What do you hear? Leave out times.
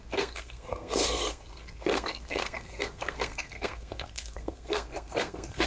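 Close-miked eating sounds of spicy bulgogi hotpot and kimchi: wet chewing, smacking and slurping, with small clicks of utensils on dishes.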